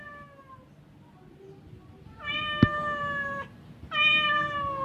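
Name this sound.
cat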